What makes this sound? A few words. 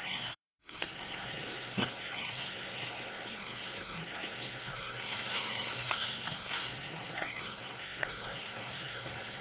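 insect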